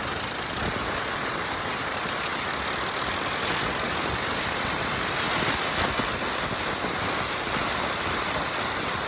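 Kubota M6040SU tractor's four-cylinder diesel running under load, pulling a disc plough that cuts and turns dry, clod-strewn soil, with a few sharp knocks about a second in and again a second or so later. A steady high-pitched insect buzz from the field carries over everything.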